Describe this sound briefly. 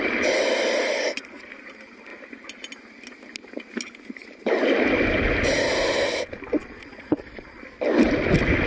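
Scuba diver breathing through a regulator underwater.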